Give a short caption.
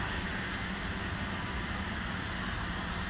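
Small radio-controlled model airplane's electric motor and propeller whining in flight, the pitch stepping up and down several times as the throttle changes.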